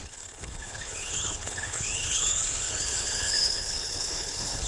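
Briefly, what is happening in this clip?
Ansmann SC4 radio-control short course truck heard on board as it drives over gravel. The motor whine rises again and again as it accelerates, over the rush of the tyres on the stones, with several sharp knocks along the way.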